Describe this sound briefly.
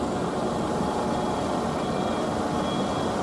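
Steady hum and hiss of a Tobu electric commuter train, the 8000-series set 8160F coupled to an 800-series set, with faint high tones.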